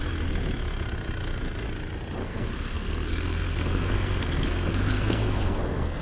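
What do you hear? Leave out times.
Beta dirt bike engine revving up and down under the throttle.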